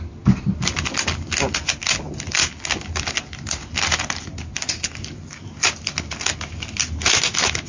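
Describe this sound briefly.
Plastic puzzle cube being twisted by hand.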